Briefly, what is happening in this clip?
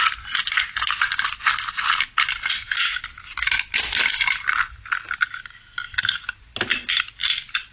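Plastic clicking and rattling as the bin lifter of a toy garbage truck is worked by hand with a small yellow wheelie bin.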